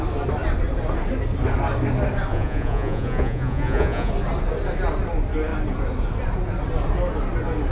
Walking in the station, From the beginning of the platform, To go outside the station
Sony PCM D50+ Soundman OKM II
Taipei City, Taiwan, 27 April 2014, 12:50